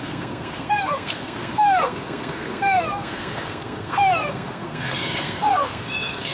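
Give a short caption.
Infant macaque calling: one louder, rougher cry.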